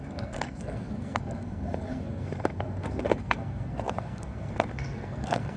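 Outdoor ballfield background: faint distant voices with scattered light clicks and taps.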